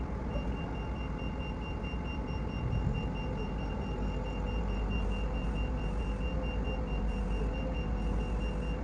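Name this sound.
crane engine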